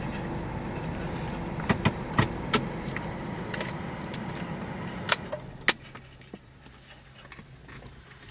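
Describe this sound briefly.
Car interior sound.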